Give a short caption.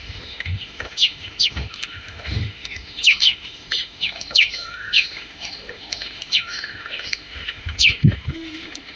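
House sparrows chirping busily.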